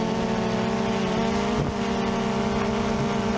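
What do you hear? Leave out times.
DJI Phantom 2 quadcopter's motors and propellers, heard from the camera mounted on the drone.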